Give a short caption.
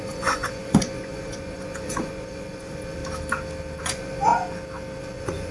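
Light clicks and taps as a computer power-supply circuit board and its wires are handled and turned over.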